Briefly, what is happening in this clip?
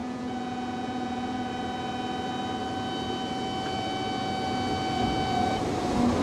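Cat hydraulic excavator working a bucket of dirt, heard from inside the cab: a steady machine drone that slowly grows louder.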